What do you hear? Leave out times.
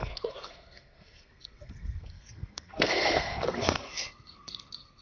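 A hooked fish thrashing and splashing at the water's surface as it is pulled in to the bank, in bursts.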